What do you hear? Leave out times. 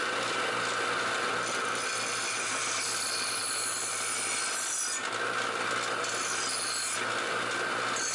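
Bench grinder running with a steady hum while the edge of a steel lawnmower blade is held against the wheel in several passes, a harsh grinding rasp coming and going, to grind the chips out of the dull edge.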